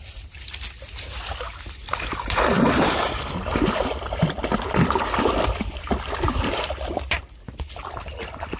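Heavy splashing and sloshing of pond water as a hooked fish or turtle thrashes at the surface, in irregular surges that are loudest about two and a half seconds in and die away sharply near the end.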